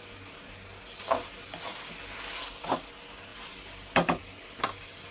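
Chicken pieces sizzling in a deep pan on a gas burner while a spatula stirs them. The spatula knocks and scrapes against the pan about six times, loudest in a quick pair near the end.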